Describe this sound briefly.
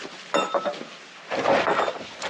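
Milled wooden boards knocking and scraping against each other as they are lifted and shifted on a trailer, in several short bursts with sharp clicks in between.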